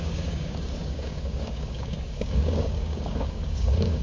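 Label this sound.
vehicle engine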